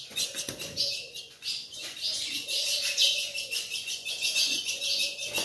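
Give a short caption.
Ultramarine grosbeaks (azulão) calling.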